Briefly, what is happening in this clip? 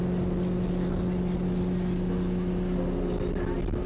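Ski boat running at speed: a steady engine drone with the rush of water from the hull and wake.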